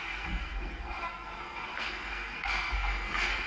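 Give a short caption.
Ice hockey skates scraping on the ice.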